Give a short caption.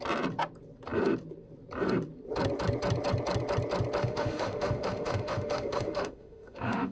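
Brother sewing machine with a MuVit dual-feed foot, stitching binding onto a quilt. It makes a few brief starts.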